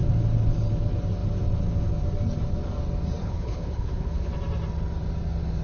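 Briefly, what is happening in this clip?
Steady low rumble of a moving vehicle heard from inside the cabin: engine and road noise while driving.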